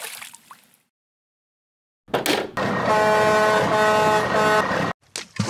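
A vehicle horn honking three times, two longer honks and then a short one, over a steady noise.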